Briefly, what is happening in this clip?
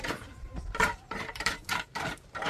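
Wooden board scraping and knocking over dry, stony earth as a dirt floor is levelled, in quick irregular strokes.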